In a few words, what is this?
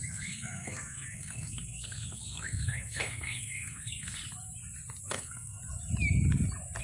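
bird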